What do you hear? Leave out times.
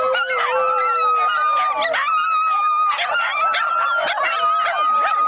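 A pack of miniature schnauzers howling together: several long howls at steady pitches overlapping one another, with shorter wavering cries mixed in.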